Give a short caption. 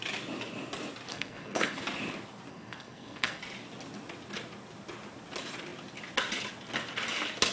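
Belgian Malinois and a cat scuffling in play on carpet.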